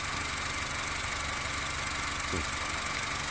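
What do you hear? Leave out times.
A 2012 Honda Civic's four-cylinder engine idling steadily, with the headlights on and the original alternator, near 200,000 miles old, charging at about 14.2 volts.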